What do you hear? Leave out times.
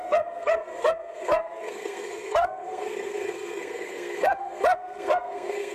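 German Shepherd barking in short, sharp barks that each rise in pitch.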